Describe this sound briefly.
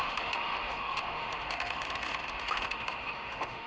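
Debris from a crash alongside striking the car.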